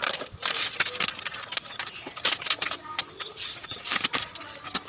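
Cellophane bouquet wrapping paper crinkling and rustling as it is handled, in scattered small crackles.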